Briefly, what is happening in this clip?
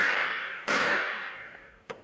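Hammer blows knocking a cylinder liner loose in a John Deere 5020 engine block, each strike ringing briefly. A few scattered strikes come first.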